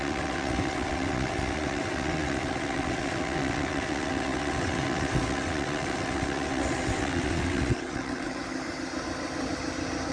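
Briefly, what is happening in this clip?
Liebherr LH24 material handler's diesel engine running steadily at idle. Its note shifts a few times as the hydraulic entry lift is worked.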